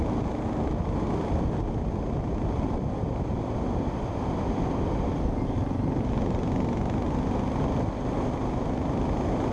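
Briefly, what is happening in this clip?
A small vehicle's engine running while riding along a dirt road, heavy wind rumble on the microphone and tyre noise underneath.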